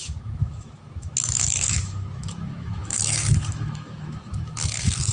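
Pink craft ribbon being torn lengthwise by hand into narrow strips: four short ripping sounds, with handling noise between them.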